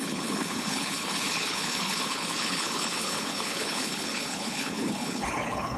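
Tracked vehicle running with its engine and tracks working through snow. About five seconds in, it gives way to a tank driving on concrete: louder and deeper, with a brief high whine.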